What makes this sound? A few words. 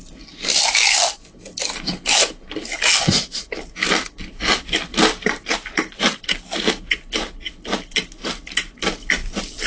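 chewing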